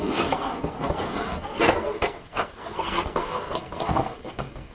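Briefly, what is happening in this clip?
Cardboard guitar box being opened.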